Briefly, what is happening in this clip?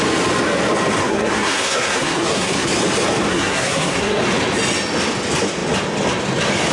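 Freight cars rolling past at trackside: a steady rumble and clickety-clack of steel wheels on rail, with several long squeals at different pitches, one after another, from wheels on the curve.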